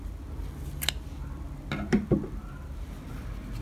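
Scissors snipping through acrylic yarn to cut the working thread off the finished piece: two short sharp snips about a second apart, with faint handling of the yarn in between.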